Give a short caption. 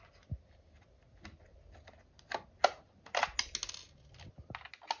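Clear plastic packaging bags crinkling and rustling as they are handled.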